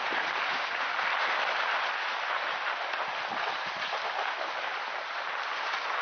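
Skis sliding and scraping over groomed snow: a steady hiss with a couple of brief louder scrapes, about one and a half seconds in and near the end.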